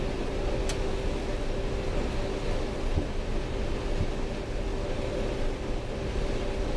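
John Deere straw-walker combine running steadily while threshing corn, heard from inside the cab: a constant mid-pitched hum over a dense low rumble.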